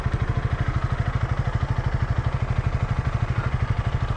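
Honda Rebel 300's single-cylinder engine running steadily, a low even pulse of about ten beats a second with no change in pace.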